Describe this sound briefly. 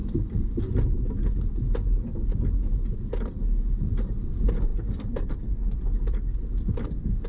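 Kei truck driving slowly over a rough, rutted forest track, heard from inside the cab: a steady low engine and road rumble with frequent knocks and rattles as the truck jolts over the uneven ground and debris.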